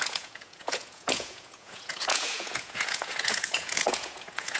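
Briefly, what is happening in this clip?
Footsteps crunching through dry leaf litter and fallen branches, with twigs snapping underfoot in a quick, irregular series of sharp cracks.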